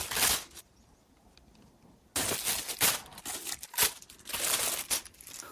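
Clear plastic wrapping crinkling as a plastic fan guard is handled out of its box, with a few sharp knocks of plastic parts.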